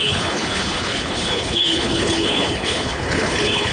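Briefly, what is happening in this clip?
Busy street traffic with vehicle horns honking.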